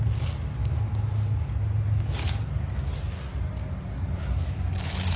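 Thin clear plastic bag crinkling as a cat moves inside it: brief rustles about half a second and two and a half seconds in, then a longer stretch of crinkling near the end, over a steady low hum.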